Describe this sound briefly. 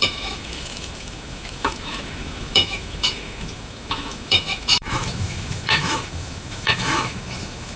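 Kitchen knife slicing button mushrooms on a wooden cutting board: about a dozen sharp, irregular taps of the blade on the board.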